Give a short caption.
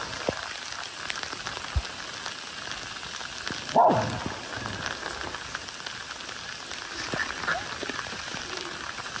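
Light rain falling steadily on a wet road and its surroundings.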